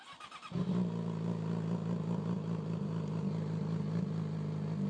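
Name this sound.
motorcycle exhaust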